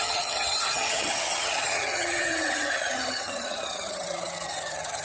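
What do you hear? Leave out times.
Evolution Rage4 185 mm multi-material chop saw cutting through 22 mm copper pipe.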